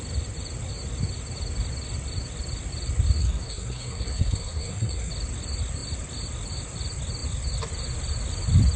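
Field insects, crickets among them, chirping in a steady, evenly pulsed chorus, with a continuous high trill above it. Under it runs a low rumble that grows gusty near the end.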